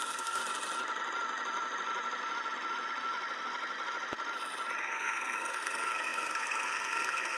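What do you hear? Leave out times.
Small electric spinning wheel running, its motor and whirling flyer and bobbin making a steady whirr with a constant high whine, as sheep's wool is spun into yarn.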